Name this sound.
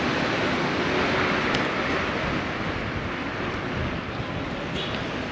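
wind noise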